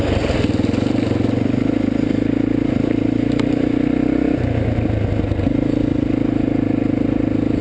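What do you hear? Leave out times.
Dirt bike engine running under way.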